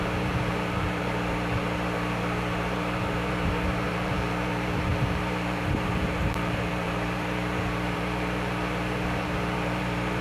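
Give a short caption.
Steady low hum made of several fixed pitches.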